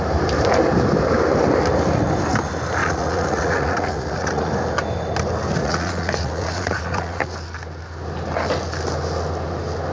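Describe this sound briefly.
Skateboard wheels rolling on concrete in a continuous rumble, with scattered sharp clacks.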